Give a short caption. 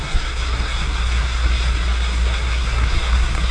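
Tow boat's engine running steadily at speed.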